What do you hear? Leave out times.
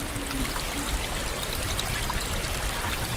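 A small stream flowing steadily.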